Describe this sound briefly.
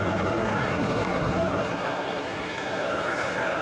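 Diesel tandem-axle dump truck, loaded with asphalt, approaching and passing close by.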